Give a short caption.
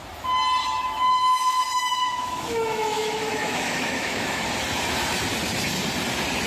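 Express train approaching and running through a station at speed.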